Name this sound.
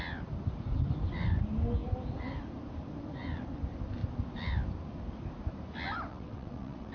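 bird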